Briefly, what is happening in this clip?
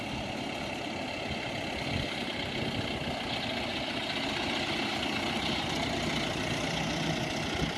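John Deere 5085M tractor's four-cylinder diesel engine running steadily at low revs as the tractor drives up, growing louder as it nears.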